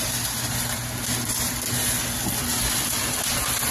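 Eggplant slices frying in olive oil in a pan: a steady sizzle with scattered pops and crackles.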